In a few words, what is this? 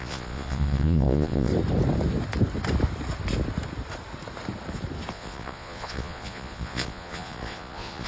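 wind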